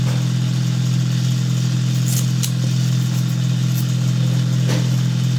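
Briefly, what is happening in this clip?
A steady low mechanical hum, engine-like, that does not change throughout.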